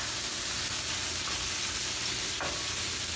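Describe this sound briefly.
Shrimp sizzling in a hot stainless steel skillet as onion is added and stirred in with a spatula, a steady hiss with two sharp clicks of the spatula against the pan.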